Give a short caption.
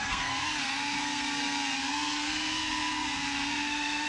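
Geprc Cinelog 35 cinewhoop quadcopter's brushless motors and propellers whining steadily in flight.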